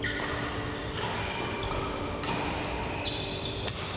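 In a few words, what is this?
badminton rally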